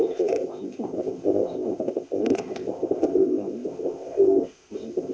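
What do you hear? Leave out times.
Several white domestic pigeons cooing, their calls overlapping almost without a break, with a few sharp clicks among them.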